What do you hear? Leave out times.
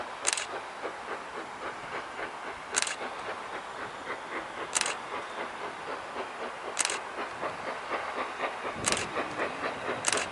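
Steam locomotive hauling a train, heard faintly from a distance: a rapid, even chuffing of its exhaust.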